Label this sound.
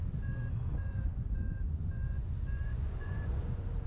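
variometer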